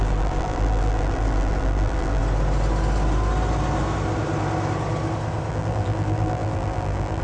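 Semi truck's diesel engine running at low speed, a steady low rumble heard from inside the cab; the deepest part of the rumble eases off about halfway through.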